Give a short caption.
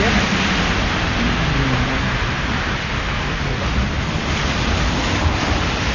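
Steady hiss of rain and car tyres on a wet street, with a low rumble underneath.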